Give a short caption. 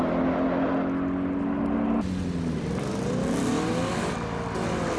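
Sports cars, among them a V10 Lamborghini Gallardo and a twin-turbo B5 Audi RS4, pulling away and accelerating hard one after another.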